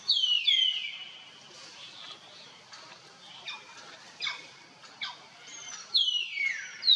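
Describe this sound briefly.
A series of loud, high-pitched animal calls, each sliding steeply down in pitch.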